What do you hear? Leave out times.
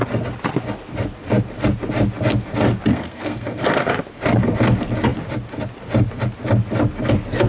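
Drawknife shaving a peeled log, with many quick scraping strokes of the steel blade across the wood.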